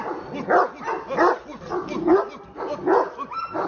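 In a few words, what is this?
dog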